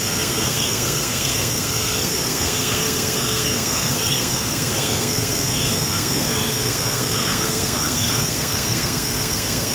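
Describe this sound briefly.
Summer field ambience: a steady high-pitched insect drone, with short bird chirps repeating throughout.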